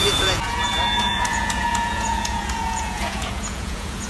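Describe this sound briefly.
Heavy army trucks' diesel engines running in a steady low rumble as a convoy drives slowly past, with scattered clicks and knocks.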